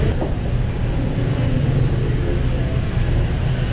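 Steady low rumble of a portable gas stove's burner heating a pot of hot-pot broth.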